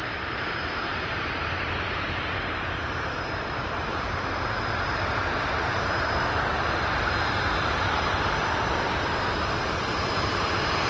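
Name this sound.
jet airliner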